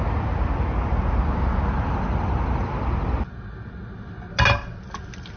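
Steady outdoor wind noise on the microphone, which cuts off suddenly to a quiet kitchen. About four and a half seconds in there is one sharp crack of an egg being broken for frying, followed by a few faint clicks.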